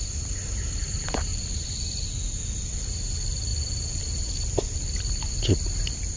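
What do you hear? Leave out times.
A steady, high-pitched chorus of insects at two pitches.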